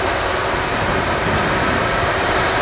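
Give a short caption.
Airbus Beluga XL's twin Rolls-Royce Trent 700 turbofans running at taxi power as the aircraft rolls along the runway: a steady jet rumble with a whining tone.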